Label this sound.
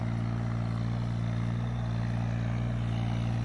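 excavator engine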